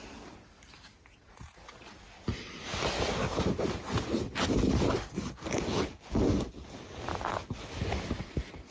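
Dogs licking and grooming right against the phone's microphone, with fur brushing over it: irregular wet smacking and rustling that starts about two and a half seconds in.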